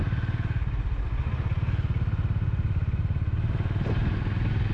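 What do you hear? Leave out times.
Honda CB350RS's single-cylinder engine running as the motorcycle rides along, a fast low thudding beat.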